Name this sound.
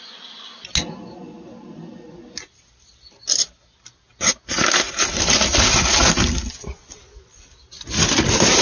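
paper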